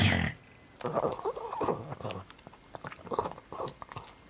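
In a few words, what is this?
pug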